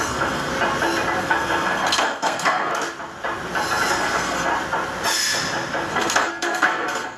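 Mechanical punch press running as metal channel bar is cut, with several sharp strikes over continuous loud machine noise.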